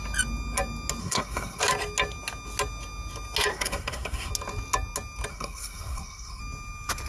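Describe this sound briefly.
Irregular metallic clicks, taps and clinks of a diesel injector fuel pipe and its union fittings being handled and worked loose.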